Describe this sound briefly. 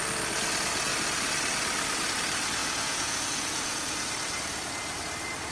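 Heavy diesel engine of a concrete mixer truck running steadily at idle.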